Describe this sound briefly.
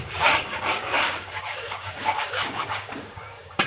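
A long metal ladle scraping and clinking against a large metal cooking pot as meat is stirred in hot broth, in irregular bursts of scrapes and knocks.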